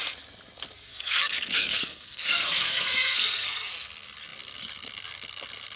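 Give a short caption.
Electric drive motors and gears of RC rock crawlers whining as they climb rock.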